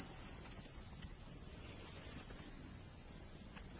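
Insects droning steadily in a single high-pitched band, unbroken throughout.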